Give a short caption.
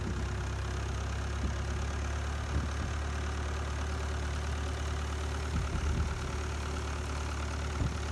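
Old tractor's engine running steadily under load as it pulls a crimper-roller through standing rye, heard from the driver's seat close to the exhaust stack. Occasional short knocks sound over the engine.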